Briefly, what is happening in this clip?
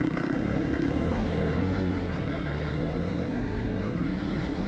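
Freshly rebuilt Honda CRF450R dirt bike's single-cylinder four-stroke engine running.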